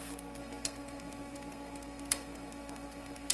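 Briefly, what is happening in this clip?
Steady electrical hum from powered bench test equipment.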